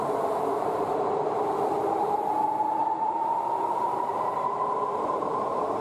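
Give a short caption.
Electric subway train pulling out of a platform with screen doors.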